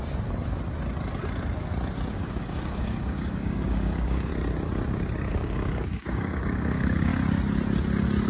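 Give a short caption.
Steady city road-traffic noise.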